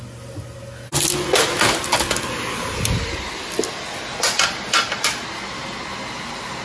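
Metal baking sheet clanking as it comes off the oven rack and is set down on a stone counter: two sharp clanks about one and a half seconds in, a low bump, then a quick run of lighter clicks and taps.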